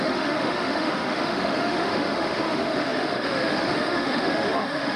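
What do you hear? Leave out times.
Flaming torch burning steadily, a continuous rushing noise, as it heats the air inside a large paper festival balloon during inflation. Voices can be heard faintly under it.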